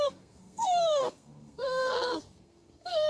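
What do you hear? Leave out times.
A puppy's whimpering cries played as a test sound: about a dozen short, high whines, each falling in pitch.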